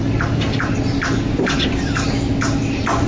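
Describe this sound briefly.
Small birds chirping: clusters of quick short chirps that come and go, over a steady low hum.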